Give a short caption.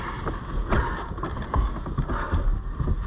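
Two grapplers wrestling inside a car's front seats: irregular thumps and knocks of bodies against the seats and door, and rubbing on the upholstery, over a constant low rumble.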